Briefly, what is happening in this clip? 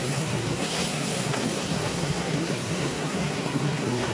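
Steady rush of river water.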